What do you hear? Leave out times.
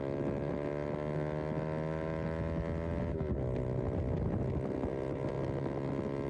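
Motorcycle engine accelerating hard through the gears, its pitch climbing steadily.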